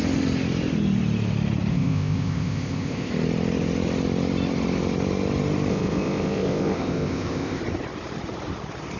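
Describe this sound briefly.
Small motor scooters running in close city traffic. The engine note rises and falls several times as they speed up and slow down, over a steady rush of road and wind noise.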